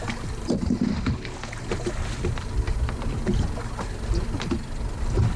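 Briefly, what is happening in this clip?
Wind buffeting the microphone and water moving against a small boat's hull, with scattered knocks and clicks as a crab pot is hauled up hand over hand by its rope.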